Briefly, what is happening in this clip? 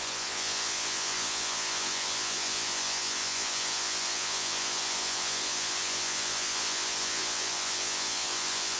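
500,000-volt Tesla coil running continuously, its spark streamers arcing into the air with a loud, steady hissing buzz.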